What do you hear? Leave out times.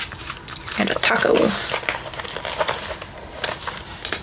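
Paper sticker sheets crinkling and rustling as stickers are peeled off their backing and pressed onto notebook pages, with scattered light clicks and taps.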